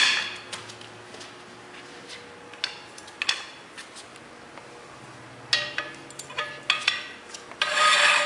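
A steel tire-demounting bar knocking and scraping against a truck tire and its steel wheel rim as the tire is pried off. Scattered sharp knocks and clicks come first, then a denser run about two thirds of the way in, and the sound grows louder near the end.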